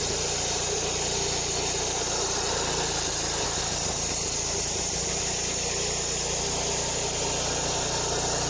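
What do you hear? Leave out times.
Small petrol engine driving the hydraulic pump of a rail weld trimmer, running steadily while the trimmer shears the excess metal off a fresh rail weld.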